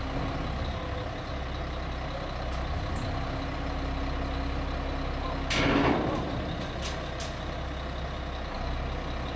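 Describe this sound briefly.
Diesel engine of a 2000 Mack RB dump truck running steadily to drive the hoist as the dump bed is raised.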